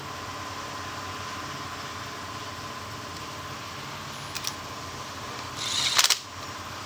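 A short burst from a Milwaukee Fuel brushless cordless impact wrench about five and a half seconds in, over a steady background hum.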